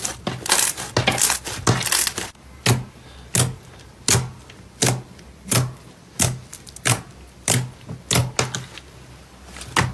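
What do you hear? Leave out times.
Hands kneading and pressing soft slime.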